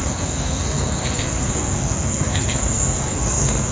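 A steady, high-pitched chorus of insects chirring in a garden in late summer, with a few faint short chirps over it.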